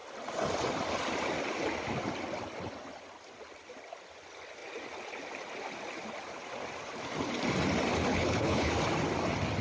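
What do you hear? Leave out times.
Small sea waves washing in among large shoreline boulders and draining back, with a hiss of foam and gurgling water between the rocks.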